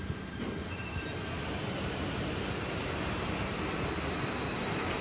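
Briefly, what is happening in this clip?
An SBB Ae 6/6 electric locomotive running slowly past at close range. Its rumble grows louder as it draws level, with several thin, steady high whining tones above it.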